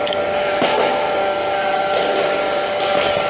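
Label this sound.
paintball marker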